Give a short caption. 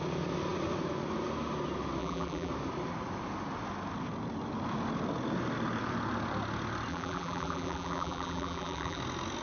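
Kubota tractor's diesel engine working under load as it drives a rear rotary tiller through a flooded rice paddy.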